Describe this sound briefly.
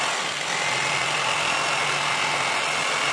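Corded jigsaw cutting through wooden boards, running in three long stretches with short pauses between them.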